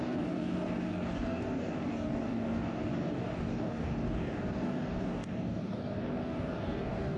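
WAG-7 electric locomotive and its MEMU rake at the platform: a loud, steady machinery hum over a rumbling noise, with the hum easing about halfway through.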